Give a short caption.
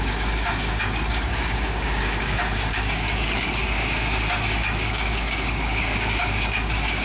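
Punni Grain Cruiser combine harvester running: a steady engine drone with a low hum, scattered knocks and crackles from the machinery.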